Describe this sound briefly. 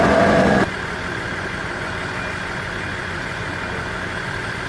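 Diesel commuter train unit idling while standing still.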